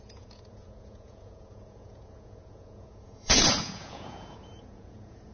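A single 12-gauge shotgun shot about three and a half seconds in, its report fading out over about half a second. The handloaded shell is fired with a weak Nobel Sport primer.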